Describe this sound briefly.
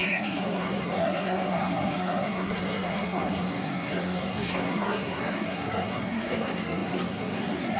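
A steady low engine hum, as from the generator of a portable light tower, runs throughout. Indistinct voices talk over it.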